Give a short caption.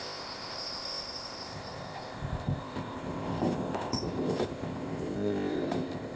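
London Underground D78 stock train pulling out of the station.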